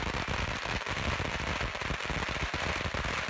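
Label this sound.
firecracker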